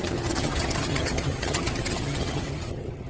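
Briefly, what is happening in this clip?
A flock of black Menadaag pigeons cooing.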